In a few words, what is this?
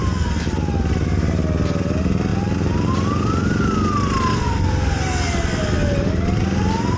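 siren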